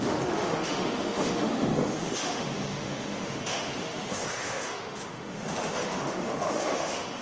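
Glazed step-tile roll forming machine running, feeding prepainted steel sheet through its rollers, with a steady clatter and repeated sharp knocks about every second or so.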